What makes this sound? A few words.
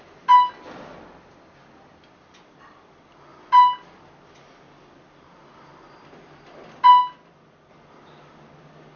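elevator chime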